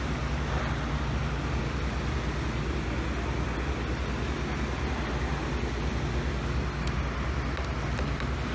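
Steady low rumble and hum of a large store's background noise, with a few sharp clicks over the last two seconds as a hand works a pedestal fan's control panel.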